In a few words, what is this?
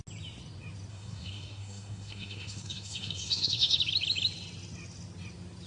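bird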